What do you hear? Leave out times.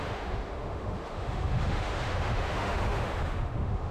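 Wind-driven lake waves breaking on a sandy shore.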